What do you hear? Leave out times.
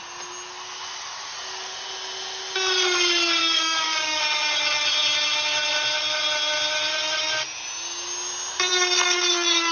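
Handheld rotary tool spinning up and running at high speed as a high whine, grinding old hardened glue off a wooden drawer. Several times the bit is pressed to the work, and the whine drops in pitch and gets louder before easing off again.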